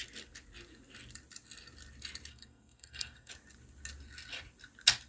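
Plastic toy train rolled along a wooden tabletop, its plastic wheels clicking and rattling unevenly, with one sharper click about five seconds in.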